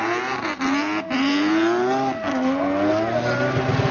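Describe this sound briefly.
Drift car's engine revving hard, its pitch climbing and falling again and again as the throttle is worked through a slide, over the noise of the tyres spinning and screeching sideways.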